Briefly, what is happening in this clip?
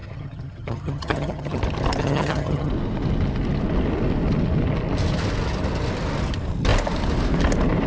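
Wind rumbling over the camera microphone as a mountain bike runs down a dirt trail, with tyres crunching on dirt and rock.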